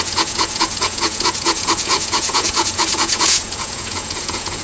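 Black ballpoint pen scratching on paper in quick back-and-forth hatching strokes, about five strokes a second, stopping about three seconds in.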